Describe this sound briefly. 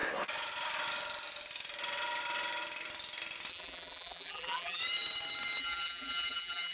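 Wind-up mechanical alarm bell ringing continuously as a rapid clatter while held under water in a sink.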